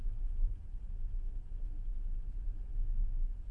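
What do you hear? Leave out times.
Low, steady rumble of a car ferry under way, gusting slightly in level.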